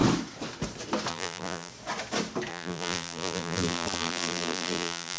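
Cardboard shipping box and its foam packing being rustled and scraped as hands dig inside for a packed part. There is a single knock just after the start, and the loudest burst of scraping comes about four seconds in.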